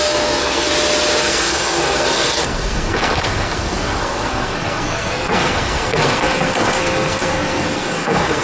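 Folding glass shop-front door panels being pushed open, clacking and knocking sharply several times in the second half as the panels fold against each other, over a steady background hiss.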